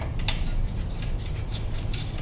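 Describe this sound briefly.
Scattered metal scrapes and clicks as a steel muffler is worked and twisted onto a garden tractor's twin-cylinder engine exhaust, over a steady low hum.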